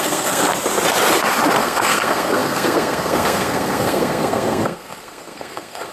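Boots crunching on snow and a plastic pull sled scraping along the snow behind them, close and crackly. About four and a half seconds in it drops suddenly to fainter scattered crunching steps.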